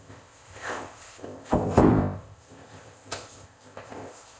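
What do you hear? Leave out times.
Wooden floor panel being worked into place: irregular scraping, sliding and knocking of wood on wood.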